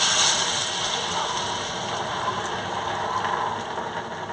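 Coconut milk mixed with poppy-seed and mustard paste poured into hot mustard oil on a tawa around frying stuffed pointed gourds, sizzling loudly at first and dying away steadily.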